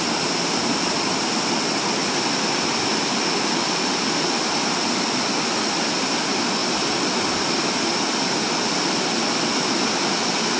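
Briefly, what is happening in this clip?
Creek water rushing over stepped rock ledges in small cascades: a loud, steady rush of white water that holds unchanged throughout.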